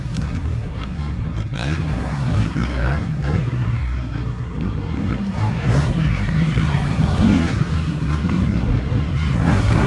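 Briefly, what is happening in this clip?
Motocross bike engines revving hard on a dirt track.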